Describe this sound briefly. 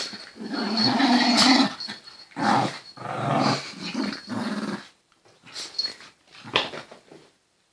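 Dogs play-fighting, growling in a run of short growls one after another.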